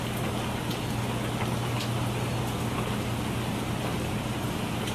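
Steady rain falling in a thunderstorm, with individual drops ticking now and then. A steady low hum runs underneath.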